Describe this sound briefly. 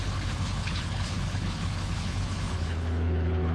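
White 1210 corn sheller running: a steady machine hum under a loud rush of shelled cobs and husks blowing out of its discharge spout.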